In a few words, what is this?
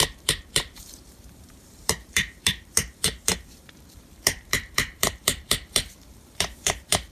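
hammer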